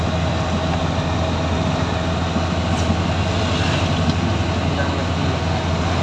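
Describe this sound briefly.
Steady low drone of a car's engine and tyre noise heard from inside the cabin while driving along at an even speed.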